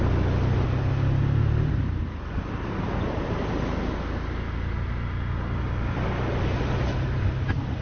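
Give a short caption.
Wind rushing over the microphone of a camera on a moving motorcycle, with the motorcycle's engine running in a steady low drone underneath.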